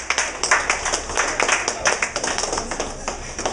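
Audience clapping, many quick irregular claps close together, tapering off near the end.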